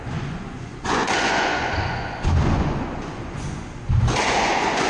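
Squash rally: the ball is struck with rackets and hits the walls, making sharp cracks and heavier thuds about every one to two seconds, each echoing around the court.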